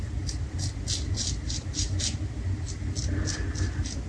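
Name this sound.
razor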